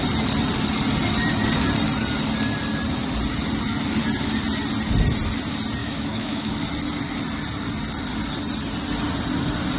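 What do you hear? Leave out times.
Corn-snack extrusion line running.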